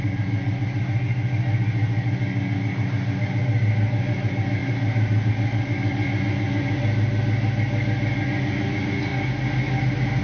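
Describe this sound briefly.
LS1 V8 engine of a 1971 Chevrolet Nova running at low revs with a loud exhaust note, idling and creeping while the car is manoeuvred.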